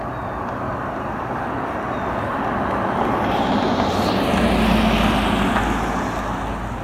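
Freightliner M2 106 truck with a Cummins B6.7 diesel driving past. Its rumble and tyre noise grow to their loudest about five seconds in, then fade.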